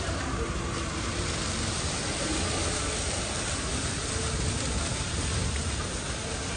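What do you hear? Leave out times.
Steady background noise of a busy shop: an even hiss with faint distant voices.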